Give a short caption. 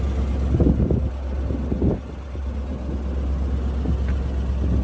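A 1942 Ford truck's flathead V8 idling steadily, with irregular low rumbles over the engine sound.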